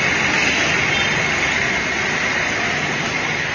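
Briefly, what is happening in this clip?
Steady road traffic noise, an even wash of vehicle sound with no distinct events standing out.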